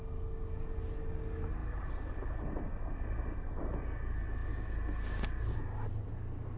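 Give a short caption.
A steady low rumble with a hiss over it, of the kind a moving road vehicle makes, shifting in level a few times.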